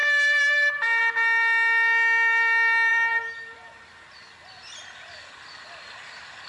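A brass bugle call ends with a few notes, the last held for over two seconds and stopping about three and a half seconds in. After it, birds chirp and call over a quiet background.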